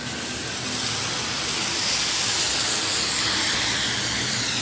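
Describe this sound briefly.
Steady hiss of rain and wet ground, with a vehicle's tyres swishing on the wet road.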